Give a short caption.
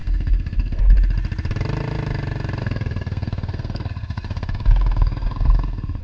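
Quad (ATV) engines idling close by with an even firing rhythm.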